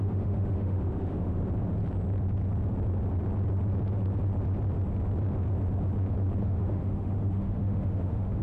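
Multirotor drone's motors and propellers heard from its on-board camera while it hovers: a loud, steady low hum with a rough, noisy edge.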